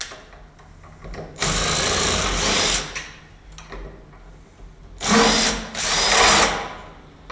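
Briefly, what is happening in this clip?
Cordless DeWalt impact driver turning the screws of a door lock.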